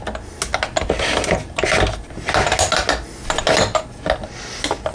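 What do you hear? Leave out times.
Lidded ceramic ramekins clinking and knocking against each other and against the plastic Varoma steamer tray as they are set in and shuffled into place: a busy run of small, irregular knocks.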